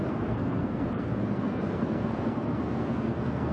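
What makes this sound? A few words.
wind noise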